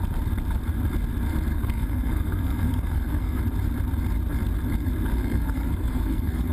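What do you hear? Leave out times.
Steady, loud low rumble of wind buffeting the microphone of a bike-mounted GoPro, mixed with tyre noise from the moving bicycle.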